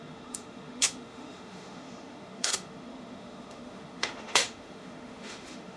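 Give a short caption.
About six sharp clicks and taps from small plastic printer parts and a tape pack being handled on a desk.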